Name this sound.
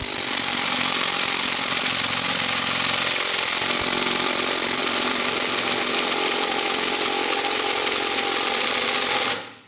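impact wrench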